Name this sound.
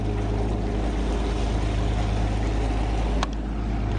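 boat engine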